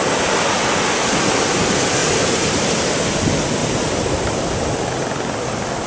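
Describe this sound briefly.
Ocean surf breaking and washing up a sandy beach, a continuous rush that swells and eases with the sets of waves.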